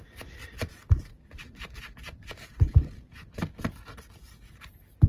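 Hands handling paper and card on a craft desk: light rustling, scratching and small clicks, with a few soft thumps as pieces are pressed or set down.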